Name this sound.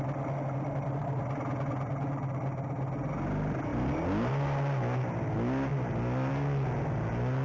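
snowmobile engine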